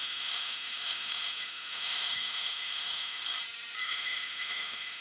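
Screwdriver tip scraping back and forth along the edge of a grass-trimmer plate's line slot, a scratchy rasp in repeated short strokes with a brief pause a little past halfway. The edges are being smoothed because their sharpness keeps cutting the nylon trimmer line.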